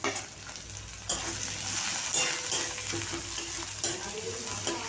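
Vegetables sizzling in hot oil in a metal kadai, with a metal spatula scraping and clinking against the pan as they are stirred; the sharpest clink comes a little over two seconds in.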